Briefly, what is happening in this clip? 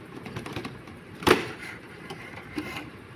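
A plastic pencil case and its clear plastic box being handled on a cloth-covered table: rustling and scraping.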